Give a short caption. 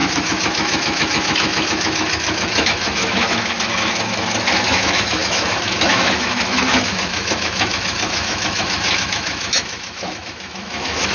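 Farm tractor's diesel engine running steadily under load with a fast even knock of its firing strokes, while pulling a potato ridger through the rows, heard from the driver's seat.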